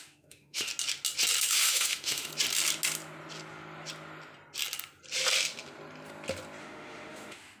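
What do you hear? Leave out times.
Dried wolfberries (goji berries) poured from a plastic jar into a stainless steel bowl, clattering as the small hard pieces land.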